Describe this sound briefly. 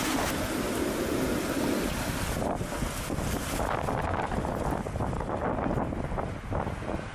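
Wind buffeting the microphone outdoors, a rumbling rush that rises and falls in uneven gusts.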